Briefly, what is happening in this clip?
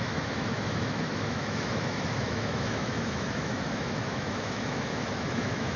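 Ocean surf breaking and washing up a sandy beach, a steady rushing with little rise and fall.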